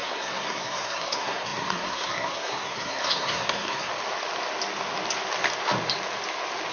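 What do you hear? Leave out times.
Chicken pakoras deep-frying in hot oil in a steel wok: a steady sizzle with scattered sharp pops and crackles.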